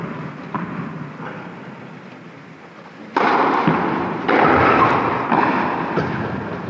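Tennis rally on an indoor court: a few soft knocks, then from about three seconds in, loud racket strikes on the ball roughly once a second, each ringing on in the hall's echo.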